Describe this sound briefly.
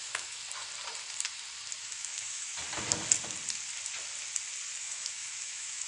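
Eggs frying in an aluminium pan on a gas stove: a steady sizzle with scattered pops and crackles, slowly dying down.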